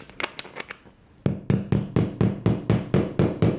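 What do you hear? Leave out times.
A hammer lightly tapping a plastic wall anchor flush into drywall. A few scattered taps come first.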